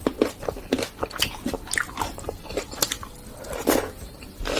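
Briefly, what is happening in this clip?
Close-miked ASMR eating: irregular crunching and chewing of curried meat with a crispy fried topping.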